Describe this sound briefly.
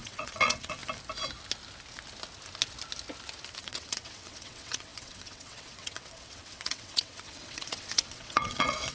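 Small wood stove burning with a freshly added log, the fire crackling and popping with a steady draft rumble, and rain pattering on the cabin.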